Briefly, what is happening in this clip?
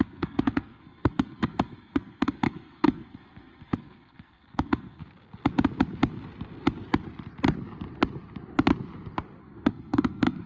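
Aerial firework shells launching and bursting in quick succession, a steady run of sharp bangs and deep booms.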